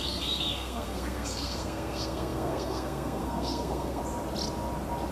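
Small birds chirping in short, scattered high calls over a steady low outdoor rumble.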